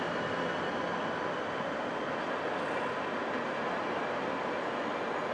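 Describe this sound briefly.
A train running through the station: a steady rush of rolling noise.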